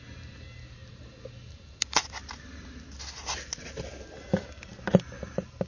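A low steady hum, then a scatter of sharp clicks and taps from about two seconds in, the loudest about five seconds in.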